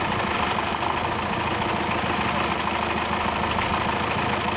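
Diesel truck engine of a truck-mounted aerial lift running steadily at idle, with a low even hum.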